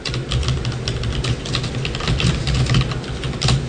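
Typing on a computer keyboard: a quick, uneven run of key clicks, with one louder keystroke near the end.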